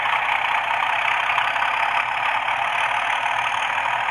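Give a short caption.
Simulated Class 31 diesel locomotive sound played by a DCC sound decoder through a model locomotive's small speaker: the engine running steadily.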